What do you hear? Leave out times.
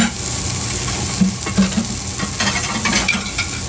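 Green beans and onions sizzling as they fry in a pan, with a utensil scraping and knocking against the pan now and then.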